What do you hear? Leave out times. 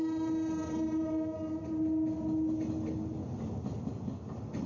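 SRT GEA-class diesel-electric locomotive approaching and passing with a rising rumble.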